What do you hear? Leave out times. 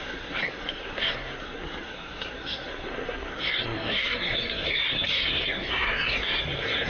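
A flock of African grey parrots calling.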